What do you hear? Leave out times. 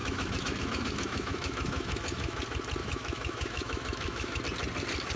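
Two-wheel walking tractor's single-cylinder diesel engine running steadily under load while it pulls a plough, with a fast, even chugging that does not let up.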